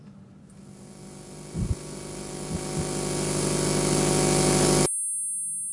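Sound-design riser: a hiss packed with many tones swells steadily louder for about four seconds, with two low thuds early in the rise. It cuts off suddenly, leaving a thin high-pitched ringing tone that fades away.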